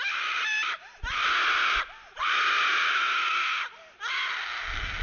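A woman screaming: a run of about four loud, harsh screams with short breaks between them.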